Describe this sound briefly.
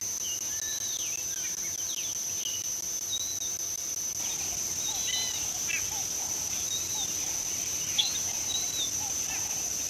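Outdoor waterhole ambience: a steady, high-pitched insect drone throughout.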